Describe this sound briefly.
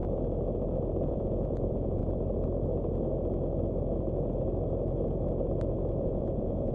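Steady in-cab engine and tyre noise of a truck driving along a concrete highway, with scattered light clicks and rattles.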